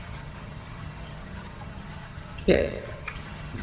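A few faint, widely spaced mouse clicks over near-silent room tone.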